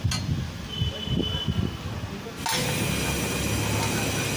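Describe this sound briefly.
Bent steel flat-bar rings clinking and knocking against each other and a steel work table as they are handled, a few separate metallic knocks.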